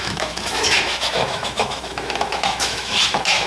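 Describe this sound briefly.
A plywood router jig being slid over a snug-fitting wenge tenon and handled: wood rubbing and scraping on wood, with scattered small clicks and knocks.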